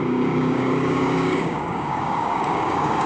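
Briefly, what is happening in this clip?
1979 Pontiac Trans Am's 455 cubic-inch big-block V8 driving past: a steady engine note.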